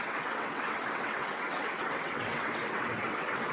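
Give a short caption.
Audience applauding.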